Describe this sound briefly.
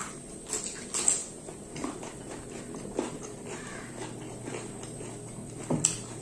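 Eating sounds of people eating rice and chicken curry by hand: chewing and lip smacks in scattered short clicks.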